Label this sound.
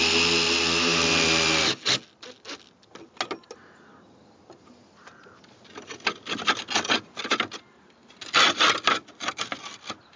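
cordless drill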